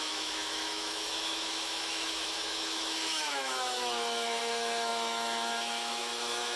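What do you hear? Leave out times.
DeWalt benchtop thickness planer running with a steady motor whine.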